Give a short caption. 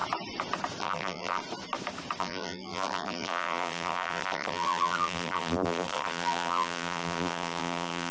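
Wooden spatula scraping and clacking against a steel wok in quick runs of strokes as vegetables are stir-fried, over a steady sizzle from the pan.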